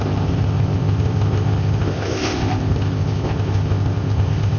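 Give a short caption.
Supercharged big-block Chevy drag engine (ProLine 481X with an F3 ProCharger) in a Pro Mod Camaro, revved up and dropped back several times during the burnout and staging.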